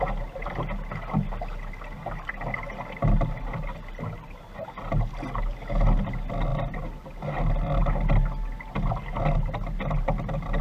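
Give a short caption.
Water rushing and slapping along the hull of a small sailing dinghy under way, with wind rumbling on the microphone.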